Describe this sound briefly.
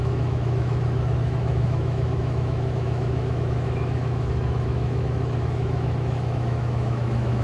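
Loren Cook restroom exhaust fan switched on.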